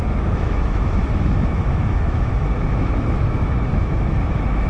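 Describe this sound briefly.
Road and wind noise inside a moving car: a steady low rumble with a constant hiss.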